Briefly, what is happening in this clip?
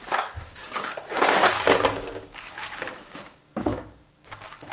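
A cardboard box being opened and packaged fishing tackle pulled out and laid on a wooden desk: rustling cardboard flaps, crinkling blister and bag packaging, and a few sharp knocks.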